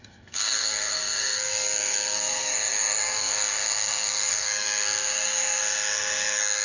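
Philips Norelco MG9000 Prestige cordless trimmer switched on about half a second in, then running with a steady electric buzz as it cuts hair.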